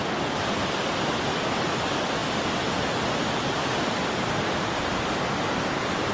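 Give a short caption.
Whitewater river rapids rushing over rocks: a steady, unbroken rush of water.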